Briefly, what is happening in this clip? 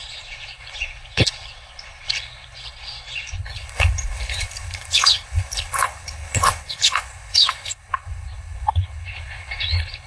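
Birds chirping and twittering.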